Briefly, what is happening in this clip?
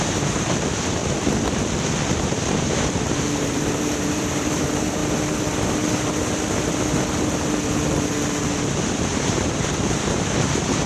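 Steady rush of wind and running vehicle noise while travelling, with a faint hum that fades in and out a few times.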